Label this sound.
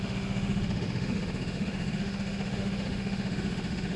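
outboard motor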